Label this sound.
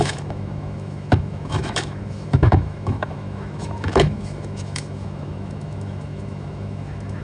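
spoon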